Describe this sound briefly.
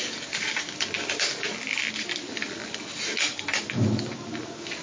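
Card stock rustling and creaking as a folded, taped card frame is handled and its tabs pressed into place.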